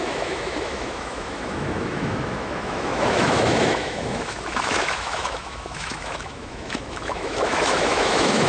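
Surf breaking and washing up the beach in two swells that build and fade about five seconds apart, the second a little louder, near the end.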